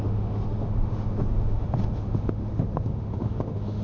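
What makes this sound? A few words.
ambient noise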